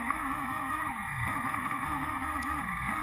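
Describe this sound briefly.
OS V-Spec 3.5 cc (.21) nitro engine of a Thunder Tiger EB4S3 1/8-scale buggy, heard close up from on board.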